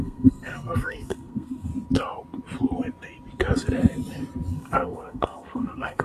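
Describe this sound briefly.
Close-up, unintelligible whispering into the microphone, mixed with soft scratchy rubbing from a cotton swab. A thin, steady high tone of background noise runs underneath.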